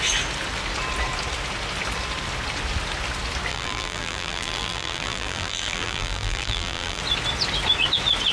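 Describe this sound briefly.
Steady rain falling, with a songbird singing three long bursts of rapid, high chirping notes and a few faint drawn-out whistles between them.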